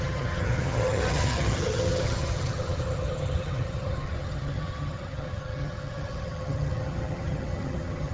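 A distant RC speedboat's brushless motor (RocketRC 4092 1520kV, on 8S) whines at a fairly steady pitch during easy cooling-down laps. The pitch dips briefly about one and a half seconds in, then creeps slowly up. Wind rumbles on the microphone underneath.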